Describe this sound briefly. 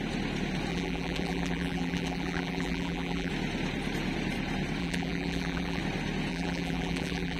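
Tractor engine running at a steady speed while pulling a working garlic planter.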